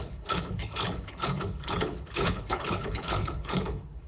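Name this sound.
ratchet wrench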